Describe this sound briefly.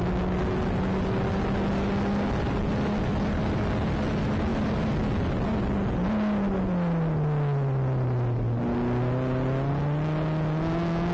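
Super FJ formula car's Honda 1.5-litre four-cylinder engine running loud under load, heard from the cockpit with a heavy rush of wind and road noise. Its pitch climbs slowly with small steps at gear changes.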